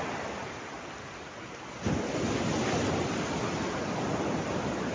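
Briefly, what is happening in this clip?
Small sea waves washing in over a pebbly, rocky shoreline, swelling and easing.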